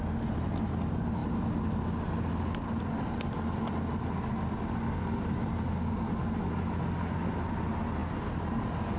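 Mitsubishi VR-4's engine and road noise heard from inside the cabin while cruising at a steady speed: an even, unchanging hum.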